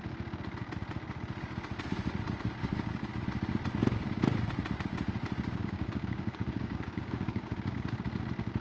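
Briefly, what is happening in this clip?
Several dirt bike engines are started one after another and run together.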